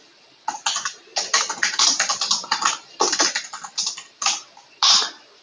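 Computer keyboard typing: a quick, irregular run of faint keystrokes, with one louder stroke near the end.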